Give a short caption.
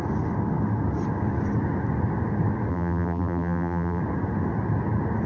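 Steady cabin noise of an airliner's jet engines at ground idle, heard through the fuselage as a low, even hum.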